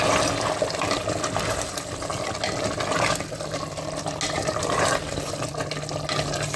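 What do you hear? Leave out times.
Liquid chicken korma sauce bubbling in a clay pot (matka) while a spoon stirs it, with scattered sharp knocks of the spoon against the pot.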